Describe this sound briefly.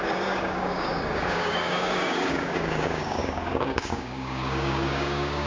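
Rally car engine running hard as the car comes along the stage at speed, its pitch shifting with the revs.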